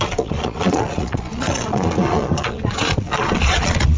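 Quick, irregular clicking, rattling and scraping as gear shift cables and their hardware are worked loose and slid out under a car, with brief hissing stretches in the middle.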